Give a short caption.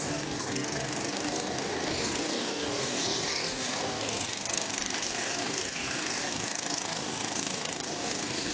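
Racing karts' small engines running at high revs as they lap the circuit, their pitch rising and falling through the corners.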